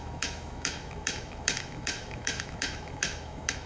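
Mercedes W123 wagon rear wiper drive assembly worked back and forth by hand: a sharp metallic click about every 0.4 s, some ten in all, as the wiper arm swings on its freshly freed, greased shaft in the housing.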